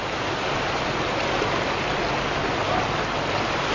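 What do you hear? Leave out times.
Steady rushing outdoor noise of water and wind at a harbour, slowly growing louder, with a faint low hum underneath.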